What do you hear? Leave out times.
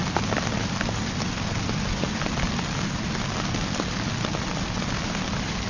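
Steady rain falling on leaves.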